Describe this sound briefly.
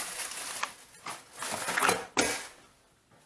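Plastic clicks, rustling and sharp clacks from a Keurig 2.0 single-cup coffee maker being loaded: the lid lifted, a K-cup pod dropped in and the lid pressed shut.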